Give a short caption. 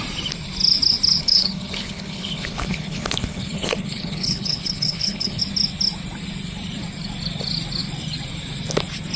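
Evening chorus of insects and frogs at a rice-paddy pond.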